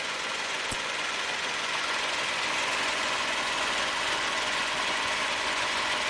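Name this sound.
truck engine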